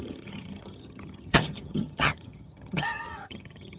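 A few short, sharp, breathy bursts, the first the loudest, then a brief high-pitched vocal squeal about three seconds in.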